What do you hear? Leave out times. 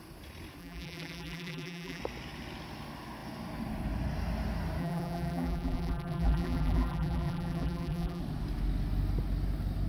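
A 2006 Dodge Ram 1500 pickup's engine running as the truck is driven across grass.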